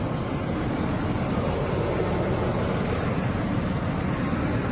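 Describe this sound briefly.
Diesel engine of a 2009 International ProStar truck idling, loud close to the open engine bay.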